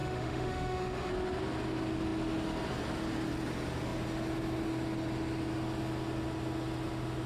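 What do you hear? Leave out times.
Diesel engines running: a combine harvester drives up and past close by, over the steady hum of a pickup truck's engine.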